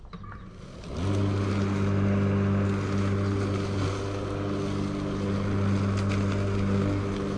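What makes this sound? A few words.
engine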